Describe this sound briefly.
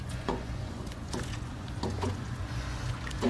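A metal ladle scooping rice porridge from a stainless-steel pot and tipping it into a bowl, making several light knocks and clinks.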